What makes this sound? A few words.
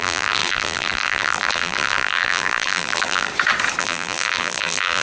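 screwdriver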